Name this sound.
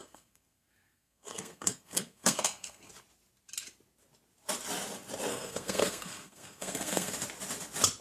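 box cutter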